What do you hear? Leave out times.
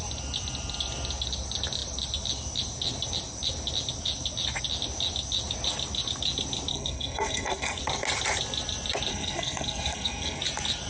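Crickets chirping in a fast, steady pulsing chorus.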